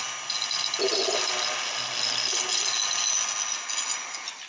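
Small handheld rotary tool running with a steady high whine while a fine bit drills a hole into a model submarine's deck, with a brief rougher grinding about a second in; the motor sound fades away near the end.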